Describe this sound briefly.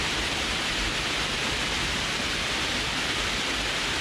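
Water spilling over the sloped concrete face of a small canal dam and splashing into the pool below: a steady, unbroken rush.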